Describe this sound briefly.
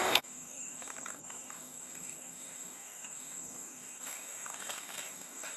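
Steady, high-pitched drone of tropical rainforest insects, with a few short chirps and clicks.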